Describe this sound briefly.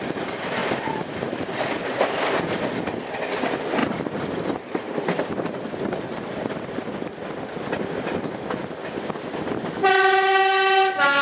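Class 108 diesel multiple unit running along the line with a steady rumble of wheels and engine.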